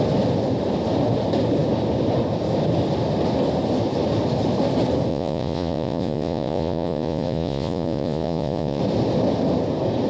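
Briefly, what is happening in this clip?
Train heard from on board.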